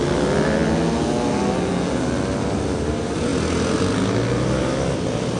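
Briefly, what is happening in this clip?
Several racing motorcycle engines revving up and easing off in turn through the corners, their pitches rising and falling over one another.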